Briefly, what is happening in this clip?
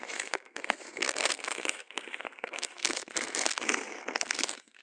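Plastic parcel packaging and bubble wrap crinkling and rustling as a parcel is opened by hand.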